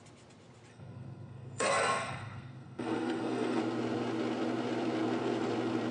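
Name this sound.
drill press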